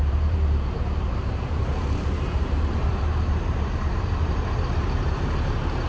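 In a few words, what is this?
bus engine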